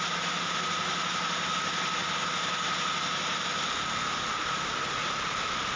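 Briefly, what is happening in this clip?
Large belt-driven sawmill band saw running steadily with a constant high whine while its blade saws a log into boards. A lower hum comes and goes several times.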